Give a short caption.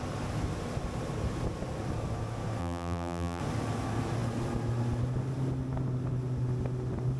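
Bass boat's outboard motor running at speed, a steady drone, with wind buffeting the microphone and water rushing past the hull.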